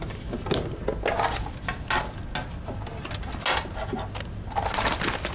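Handling noises: a small cardboard box being opened and a sheet of paper unfolded, soft rustles and light clicks, with one sharp tap about three and a half seconds in and a longer paper rustle about four and a half seconds in.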